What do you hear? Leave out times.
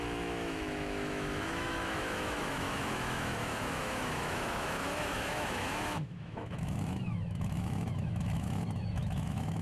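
Super modified two-wheel-drive pulling truck's engine running hard under load on a pull.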